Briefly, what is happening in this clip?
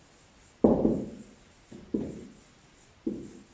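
A dry-erase marker writing on a whiteboard: about half a dozen short, soft knocks as the marker presses against the board with the strokes of a word.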